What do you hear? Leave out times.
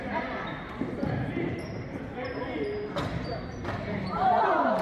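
A basketball bouncing and dribbling on a hardwood gym floor amid sneaker squeaks and the voices of players and spectators, all echoing in a large hall.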